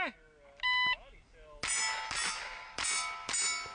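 Shot timer beep, then four pistol shots about half a second apart, each followed by the ring of a hit steel target plate fading away.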